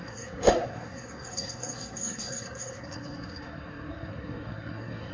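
A single sharp knock about three-quarters of a second in, over a steady low rumble, with faint light clinking.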